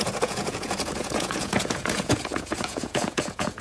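Flour poured out of a plastic container into a stand-mixer bowl, with a rapid, irregular run of taps and knocks as the container is shaken and knocked against the bowl.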